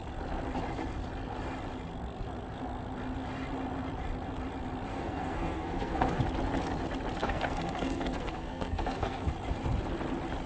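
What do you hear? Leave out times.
Mountain bike being ridden: a steady rumble of tyre and wind noise.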